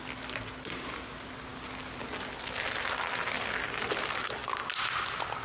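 Remote-control golf ball rolling over concrete: a faint steady rolling rasp with a light hum, and a single click about a second in.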